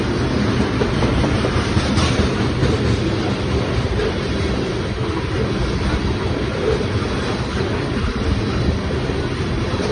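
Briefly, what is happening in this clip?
Tank cars of a freight train rolling past close by: a steady rumble of steel wheels on the rails.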